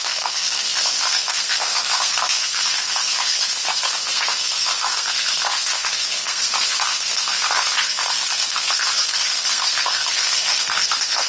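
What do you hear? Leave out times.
Steady rain falling: a dense hiss with many small drop taps.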